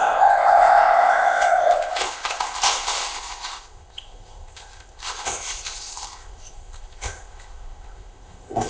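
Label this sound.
rooster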